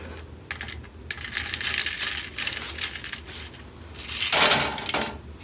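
Small plastic Cherry MX switch parts rattling and clicking against a plastic mesh basket as they are stirred and shaken by hand, with a louder rattle about four and a half seconds in.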